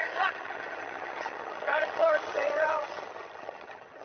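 A ski guide's voice calling instructions to a vision-impaired downhill racer over their helmet communication system, heard in two short bursts over a steady noise that drops away about three seconds in.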